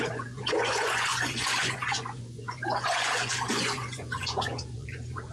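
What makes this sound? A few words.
water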